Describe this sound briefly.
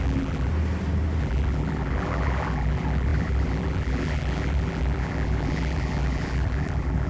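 Passenger ferry's engine droning low and steady, with wind buffeting the microphone and water rushing along the hull.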